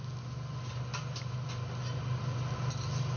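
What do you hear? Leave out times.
Prawns sizzling on a hot steel teppanyaki griddle, with frequent clicks and scrapes of metal spatulas against the plate, over a steady low hum.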